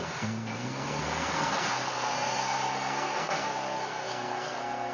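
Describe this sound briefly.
Modified pickup truck's engine held at high revs during a burnout, the rear tyre spinning in smoke.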